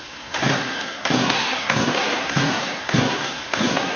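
Stihl MS170 two-stroke chainsaw being pull-started on full choke: about six quick pulls of the recoil starter cord, each a sudden rasp that dies away before the next.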